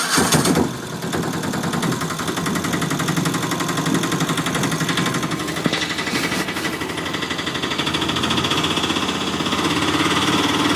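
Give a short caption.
A vehicle engine running steadily.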